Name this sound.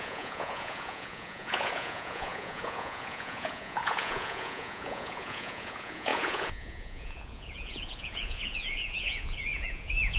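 kayak paddle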